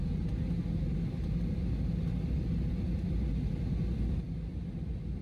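Steady low rumble of jet airliner cabin noise in flight, the engines and rushing air heard from inside the cabin. It gets slightly quieter about four and a half seconds in.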